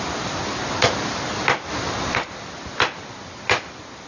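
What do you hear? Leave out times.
A short chopping blade knocking into a stick of wood, splitting it into kindling.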